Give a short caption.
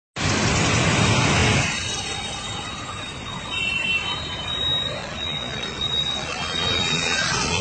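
Road traffic noise at a busy junction.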